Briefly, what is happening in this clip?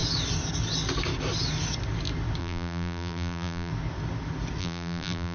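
A 52100-steel knife blade stroked lightly across a coarse 320-grit Shapton Pro whetstone, in runs of quick scraping strokes with short pauses between them. The edge is being cleaned up after a burr has been raised.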